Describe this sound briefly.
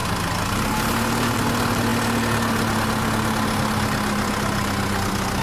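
Small electric motor and gearing of a homemade toy tractor whirring steadily as it drives along.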